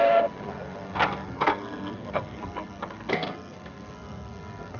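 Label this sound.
horn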